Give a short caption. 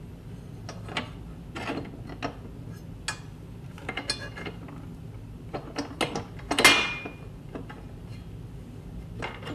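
Metal TV wall-mount brackets and hardware being handled and fitted together: scattered clicks, clinks and knocks.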